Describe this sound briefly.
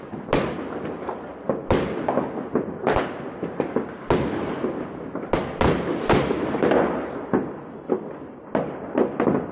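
Fireworks going off: an irregular, rapid string of sharp bangs and crackles.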